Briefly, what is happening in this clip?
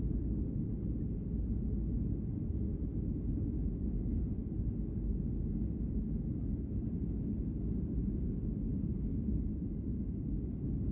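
Cabin noise of a Boeing 737-800 moving on the ground, heard from a seat over the wing.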